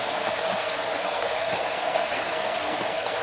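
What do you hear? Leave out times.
Water pouring from a pipe into an aquaponics fish tank, a steady splashing stream churning the surface.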